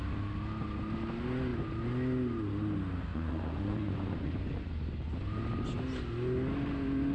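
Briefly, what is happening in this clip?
Can-Am Maverick X3 XRC Turbo's three-cylinder turbocharged engine running under load while driving over sand dunes, heard on board; the revs rise and fall several times as the throttle is worked.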